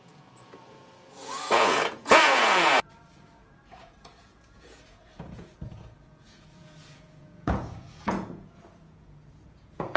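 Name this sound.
electric drill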